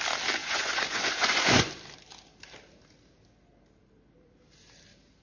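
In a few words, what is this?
plastic bag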